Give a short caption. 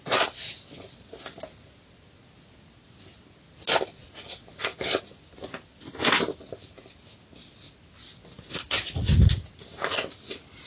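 Paper sheets and a clear plastic sleeve rustling and crinkling as they are handled and shifted, with scattered sharp clicks and taps of tools and a plastic guide ruler being picked up and set down.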